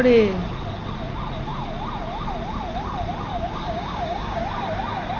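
An emergency vehicle's siren in fast up-and-down sweeps, about three a second, starting a little over half a second in, over steady city traffic noise.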